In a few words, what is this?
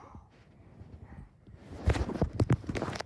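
phone handling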